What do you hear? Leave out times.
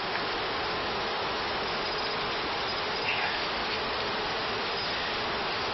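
A colony of honeybees buzzing in a steady hum around an opened hive while a frame is worked over it.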